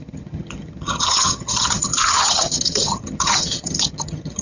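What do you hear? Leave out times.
Close-miked bites and chewing of crispy breaded fried chicken: the crust crunches and crackles in quick irregular bursts throughout.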